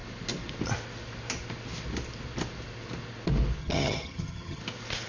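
Hands working an electric power-liftgate strut on its mounts in a Tesla Model 3 trunk: a few light clicks, then two louder knocks about three seconds in as the strut is pushed and locked into place.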